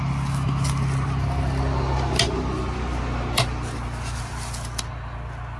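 Two sharp clicks about a second apart as rocker switches on a camper's backlit 12-volt switch panel are flipped to turn off the exterior lights, over a steady low hum.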